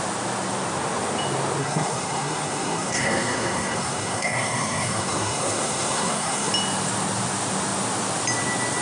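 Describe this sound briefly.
Outdoor ambience: a steady hiss.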